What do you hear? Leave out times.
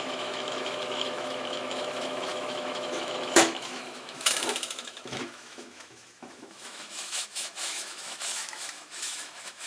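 Metal lathe turning a Morse taper on a steel bar.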